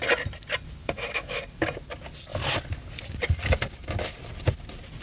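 Handling noise of a small laser engraver being assembled: the stand slid and fitted onto the engraver's housing, with rubbing and scraping, a run of short clicks and knocks, and a few low thumps about three and a half seconds in.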